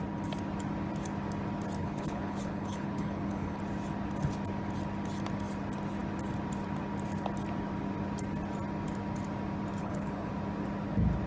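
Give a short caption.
Vegetable peeler scraping the skin off a potato in short, repeated strokes, over a steady background hum.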